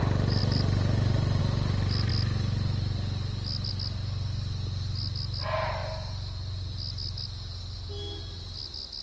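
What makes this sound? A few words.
barking deer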